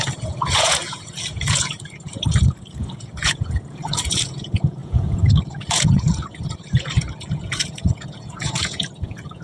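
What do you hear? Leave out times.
Sea water sloshing and dripping, with many small irregular splashes.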